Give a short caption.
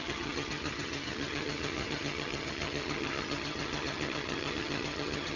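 Vacuum tube Tesla coil running in staccato mode, its sparks snapping in a rapid, even train of cracks.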